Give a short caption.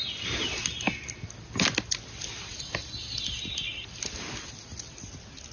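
Wood campfire crackling, with scattered sharp pops and snaps.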